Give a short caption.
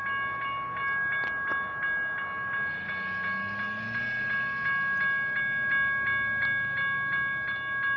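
Two General Signals Type 1 electromechanical railroad crossing bells ringing continuously with rapid, even strikes, meaning the crossing signals are activated for an approaching train.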